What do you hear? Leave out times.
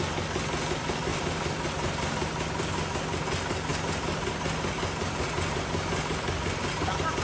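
Engine of a truck-mounted borehole drilling rig running steadily at a constant speed, a dense, even machine drone with a fast pulse, while the rig brings water up out of the borehole.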